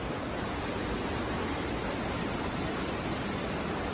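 Floodwater surging and churning across a paved walkway: a steady rushing noise.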